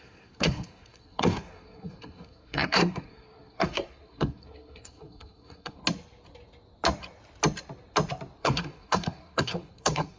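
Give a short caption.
Hammer blows on the wooden tree stand.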